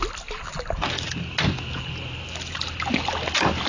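Water splashing in the shallows as a hooked fish is pulled in, with two sharp splashes, one about one and a half seconds in and a louder one near the end.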